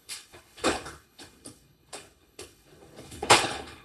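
Clatter of tools being handled: a run of light clicks and knocks, with two louder rattling crashes, one about a second in and one about three and a half seconds in.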